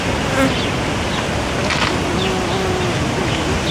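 A flying insect buzzing nearby, a low wavering hum that is clearest in the second half. A brief sharp sound comes about two seconds in, and a few faint high chirps are heard.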